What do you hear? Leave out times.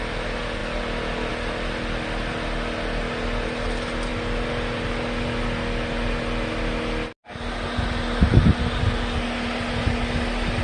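Steady mechanical hum and hiss inside a truck cab.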